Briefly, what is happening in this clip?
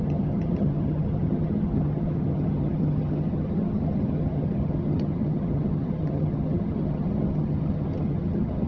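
Steady cabin noise of an airliner in flight: the jet engines and rushing air heard from a window seat inside the passenger cabin, a constant low rumble with a faint steady hum in it.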